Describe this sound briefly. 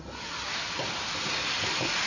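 Chicken pieces frying in a non-stick wok.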